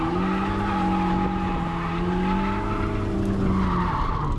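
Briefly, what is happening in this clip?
Nissan S13's turbocharged SR20DE engine heard from inside the cabin, revving up and down repeatedly while drifting.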